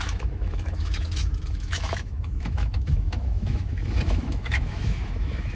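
Scattered rustling and small clicks and knocks of someone rummaging through shopping bags and items inside a car, with clothing brushing the microphone, over a steady low rumble.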